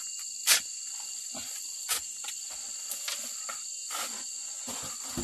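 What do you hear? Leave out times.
Steady high-pitched insect chorus in the background, with scattered sharp clicks and snaps through it.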